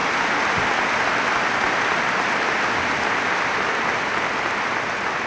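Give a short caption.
Large audience applauding.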